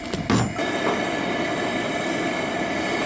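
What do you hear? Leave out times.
Camp stove burner hissing steadily under a stainless pot.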